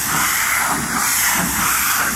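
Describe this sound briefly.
High-pressure washer jet spraying water onto a truck's cab and grille: a loud, steady hiss that wavers as the lance is moved over the surface.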